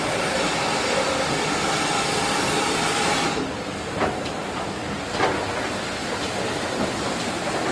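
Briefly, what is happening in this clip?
Steam train rolling slowly, heard from a carriage window, its wheels clicking irregularly over rail joints.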